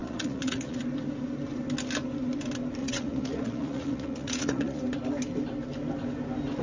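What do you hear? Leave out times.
Scissors snipping through fried bhajias and the clink of steel trays and plates: scattered sharp clicks over a steady low hum.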